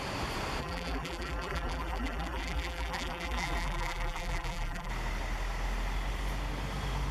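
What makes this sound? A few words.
bus engine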